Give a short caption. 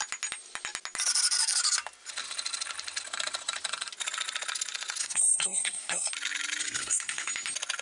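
A hand rasp scraping across an ash axe handle in quick back-and-forth strokes, shaping the wood. Sharper knocks come in the later part.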